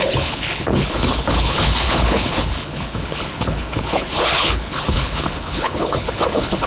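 Hands flipping over and smoothing a cotton canvas tote bag: faint fabric rustling and brushing, with a soft thump about half a second in.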